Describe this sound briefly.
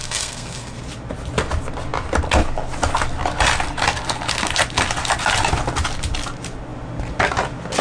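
Foil wrappers of 2015-16 Panini Totally Certified basketball card packs being torn open and crinkled by hand, in irregular rustling bursts with scattered sharp clicks as the cards are handled.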